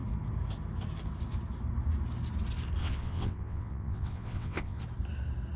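Yu-Gi-Oh trading cards flipped through in the hand: faint, separate slides and clicks of card stock as single cards are moved across the stack, over a steady low hum.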